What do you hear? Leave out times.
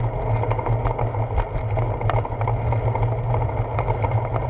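Steady loud rumble of riding noise picked up by a handlebar-mounted GoPro Hero 4 on a moving bicycle: tyre and path vibration through the mount, with many small clicks and knocks from bumps.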